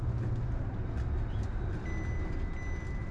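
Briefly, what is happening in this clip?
City bus engine and drivetrain running as the bus drives along, a steady low drone with rattles, heard from inside the bus.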